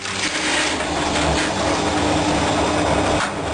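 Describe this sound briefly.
Predom Polar Westa-85 washing machine pumping out: the drain pump hums and waste water gushes from the drain hose into a tub.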